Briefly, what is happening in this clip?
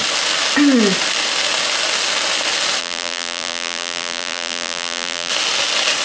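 Ahi tuna steaks sizzling as they sear in a nonstick frying pan: a steady hiss.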